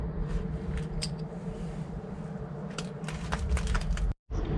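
Crown cap of a beer bottle being levered off against a metal bottle opener screwed under a van's wing mirror housing: a few faint clicks and scrapes, bunched about three to four seconds in.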